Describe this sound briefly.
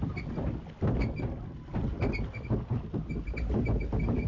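Log flume boat moving through its water channel: a steady rush of churning, splashing water, with wind buffeting the microphone.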